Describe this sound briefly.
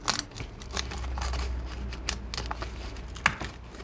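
Cracked smartphone display being pried off its frame with a plastic phone card: irregular crackles, clicks and snaps of the broken glass and adhesive giving way.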